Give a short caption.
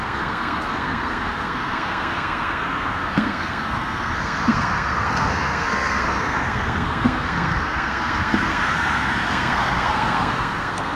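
Steady road traffic noise from cars on a multi-lane road.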